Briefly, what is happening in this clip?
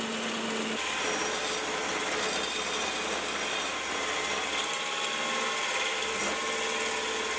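Sieg X2.7 mini milling machine side-milling a steel bar with a roughing end mill: a steady cutting noise over the spindle motor's hum.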